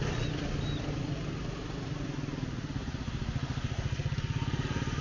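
Motorbike engine running with a fast, even pulsing, swelling to its loudest about four seconds in, over street traffic.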